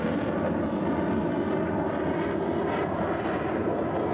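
Delta-wing fighter jet flying overhead, its jet engine noise loud and steady.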